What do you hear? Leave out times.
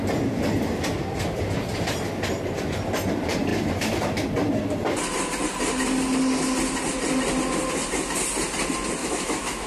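Mumbai suburban electric local train running, with a steady rumble.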